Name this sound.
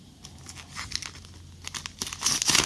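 foil wrapper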